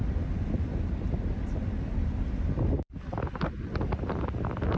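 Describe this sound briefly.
Wind blasting across a phone microphone on the open deck of a moving ferry, a dense low rumble throughout.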